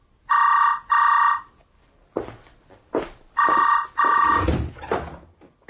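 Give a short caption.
Telephone ringing in the British double-ring pattern.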